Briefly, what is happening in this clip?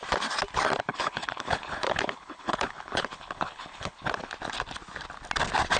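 Dense, irregular knocks and scrapes of a small camera being jostled on its mount as the inflatable craft it is fixed to is carried.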